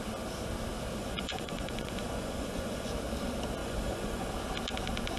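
Steady low background rumble of room noise, like a fan running, with two sharp clicks about three and a half seconds apart, each trailed by a quick run of fainter ticks.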